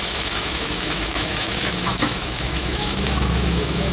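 Chopped onions sizzling in hot oil in a kadai, freshly tipped in: a steady frying hiss with scattered small pops.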